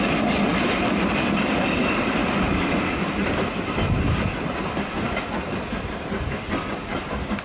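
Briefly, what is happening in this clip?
A steam-hauled passenger train of vintage carriages rolling past close by, its wheels clicking over the rail joints.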